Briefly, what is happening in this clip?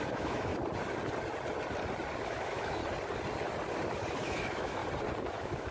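Motorcycle engine running steadily while riding at low speed, with road and wind noise.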